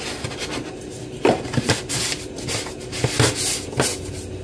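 Kitchen handling noises: a handful of light clicks and knocks with some rustling as seasoning and cornstarch containers are handled on a countertop. The sharpest knock comes a little past the middle.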